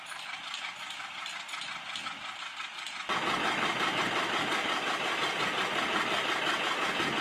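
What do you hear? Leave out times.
John Deere 830 two-cylinder diesel tractor running under load, belted to the flywheel of a Buckeye oil engine to turn it over for starting.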